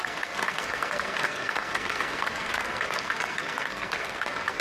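Audience applauding, with many sharp individual claps standing out from the general clapping.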